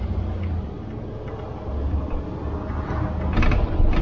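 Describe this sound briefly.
City bus driving, heard from inside: uneven low engine and road rumble with scattered rattles and knocks from the bus body.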